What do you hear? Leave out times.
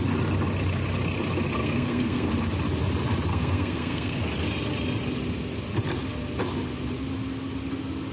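Komatsu PC130 hydraulic excavator's diesel engine running under working load, its note shifting in pitch now and then as the arm and bucket move, with a few scrapes and knocks of the bucket in gravel.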